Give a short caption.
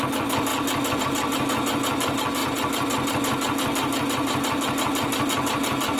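Electric sewing machine stitching a seam through fabric. There are a few clicks and a brief run.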